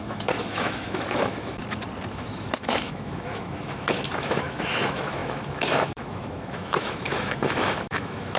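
Softballs smacking into leather gloves: several sharp pops a second or so apart as pitches land in the catcher's mitt and throws are caught at the base, over steady open-air background noise. The sound cuts off suddenly near the end.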